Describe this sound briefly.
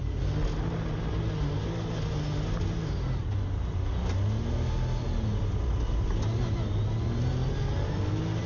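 Off-road vehicle's engine running under load while driving through sand.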